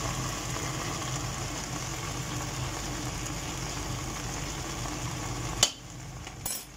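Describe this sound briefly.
Okra and meat curry sizzling faintly in a stainless steel pot, a steady hiss.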